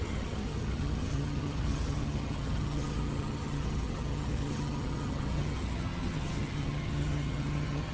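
Portable band sawmill's engine running steadily while sawing Douglas fir logs into boards.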